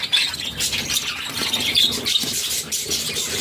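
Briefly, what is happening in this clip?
Budgerigars chirping and chattering continuously, with many quick high calls overlapping.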